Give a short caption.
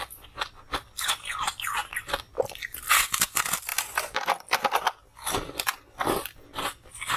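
Close-miked crunching and chewing of frozen, waffle-moulded coloured ice: dense, crackly bites and chews one after another with no pause.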